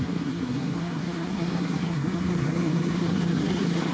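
A motor engine running steadily with a low drone, growing louder to a peak about three seconds in and easing slightly near the end.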